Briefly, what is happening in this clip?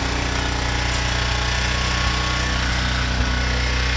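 Small metal lathe running steadily at low speed while a hand tap is fed into a brass part to cut an internal thread.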